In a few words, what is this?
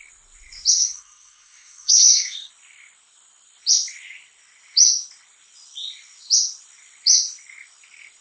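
bird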